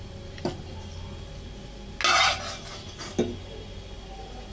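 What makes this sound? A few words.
spoon and pot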